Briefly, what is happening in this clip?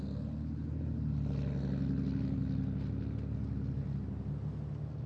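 Freight train rumbling past.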